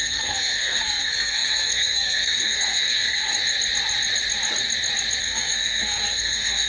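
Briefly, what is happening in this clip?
Crickets trilling in a steady, unbroken night chorus.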